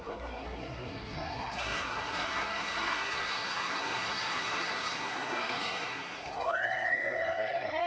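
Big Thunder Mountain Railroad mine-train roller coaster running: a loud rush of wind and track noise for several seconds, then riders screaming together in long held cries for the last couple of seconds.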